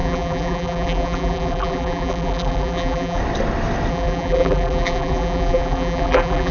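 Steady background hum with faint, evenly spaced ticks, then a single sharp knock about six seconds in as a paper drink cup is set down on the table.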